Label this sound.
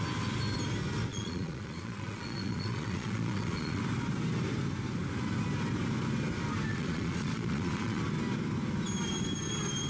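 locomotive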